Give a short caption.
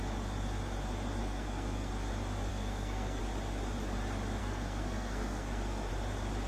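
Refrigerator compressor, a replacement LG unit, running with a steady low hum while the system is being charged with R134a refrigerant.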